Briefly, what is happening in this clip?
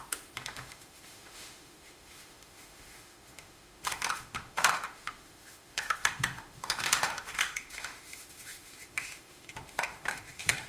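Large hollow plastic Mega Bloks First Builders blocks clattering and clicking as they are picked from a pile and pressed onto the build. The clatter comes in bursts of sharp knocks.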